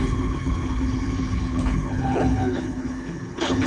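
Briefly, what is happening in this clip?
Regional train heard from the driver's cab as it comes in to a station stop.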